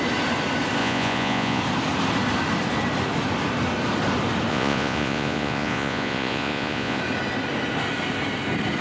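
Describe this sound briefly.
Double-stack intermodal container train rolling past: steel wheels rumbling and clattering on the rails, with steady high-pitched wheel squeal over the top.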